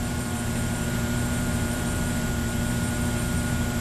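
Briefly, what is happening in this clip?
Steady low hum with a background hiss, unchanging throughout.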